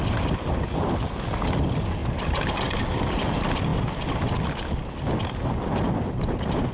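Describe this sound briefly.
Wind buffeting the microphone of a bike-mounted action camera during a fast downhill mountain bike descent, mixed with tyre noise and the rattle of the bike over a rough dirt trail.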